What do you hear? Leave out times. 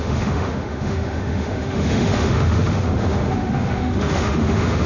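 Alexander Dennis Enviro400 double-decker bus heard from inside the saloon while under way: a steady low engine and drivetrain drone.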